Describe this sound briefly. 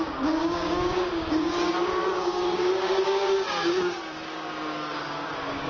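Yamaha Banshee quad's two-stroke twin engine revving as it is ridden.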